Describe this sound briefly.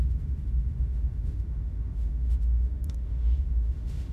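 A steady, low rumbling drone throughout.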